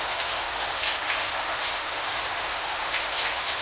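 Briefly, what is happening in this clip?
Steady rain.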